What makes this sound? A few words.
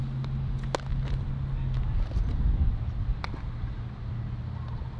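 baseball glove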